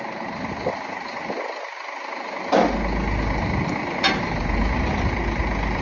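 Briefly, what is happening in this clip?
Diesel engine of a Scania P94 truck running to drive its Palfinger PK29002 loader crane while the boom is worked.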